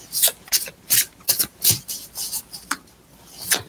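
A deck of tarot cards being shuffled by hand: about a dozen short, soft swishes and flicks of cards sliding over one another, at an uneven pace.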